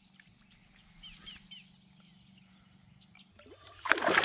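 A bass splashing in shallow pond water as it kicks free of the hand releasing it: a short burst of splashing about three and a half seconds in, after a quiet stretch with faint bird chirps.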